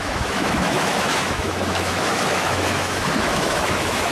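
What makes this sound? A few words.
wind and waves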